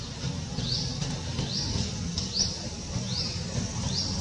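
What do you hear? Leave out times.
Forest ambience.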